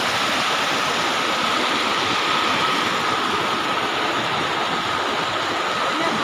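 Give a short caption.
Fast mountain stream rushing over boulders: a steady rush of white water.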